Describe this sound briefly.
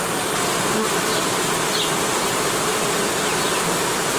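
Honeybees buzzing in a steady hum around an opened hive as its frames are worked, with two short knocks along the way.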